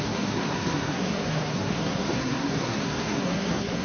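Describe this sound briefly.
Mazak Super Turbo X44 CNC laser cutter cutting sheet metal: a steady rushing hiss.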